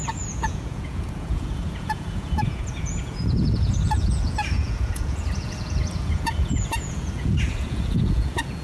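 Short, sharp calls of a common moorhen, mostly in pairs about every two seconds. Fainter high chirps of small birds and a low rumble lie beneath them.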